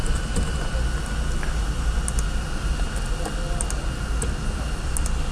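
Computer keyboard typing and mouse clicks: scattered light, faint key taps over a steady low hum.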